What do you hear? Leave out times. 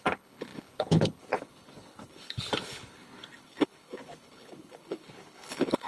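Sharp metal clicks and knocks from a steel padlock being handled as its removable cylinder core is worked out of the body.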